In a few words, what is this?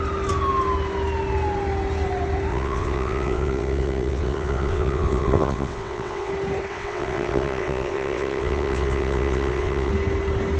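siren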